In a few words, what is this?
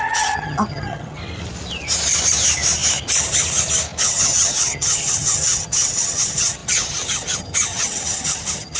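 bird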